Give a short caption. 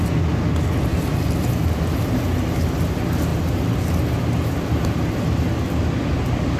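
Steady low hum of a fan or kitchen appliance while raw ground-beef meatballs are rolled by hand.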